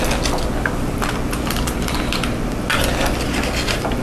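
Chopped red onion scattered by hand onto crisp tortilla chips: irregular light ticks and patters as the pieces land on the chips, with a louder clatter about three seconds in.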